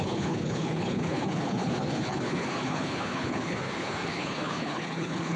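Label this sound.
tram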